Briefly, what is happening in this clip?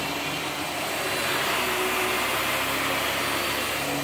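Upright bagless vacuum cleaner running steadily while pushed over carpet.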